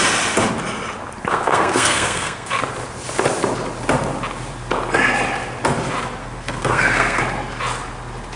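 Plate-loaded lying hamstring curl machine worked through steady reps, its lever arm clunking and rubbing softly, with the lifter's breaths rising and falling about every one and a half seconds in time with the curls.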